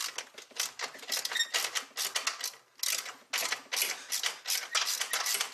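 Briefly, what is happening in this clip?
Ratchet wrench clicking in rapid, uneven runs as a socket backs out the heat-shield bolts over the exhaust crossover pipe, with metal tools clinking now and then.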